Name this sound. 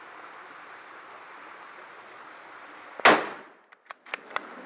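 rifle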